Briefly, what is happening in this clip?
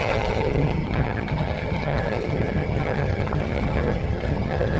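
Mountain bike rolling downhill on a dirt trail: steady tyre noise with the bike rattling and clattering over the bumps, and wind buffeting the microphone.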